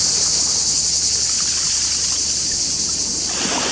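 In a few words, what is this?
cicadas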